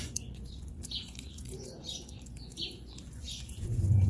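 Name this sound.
bird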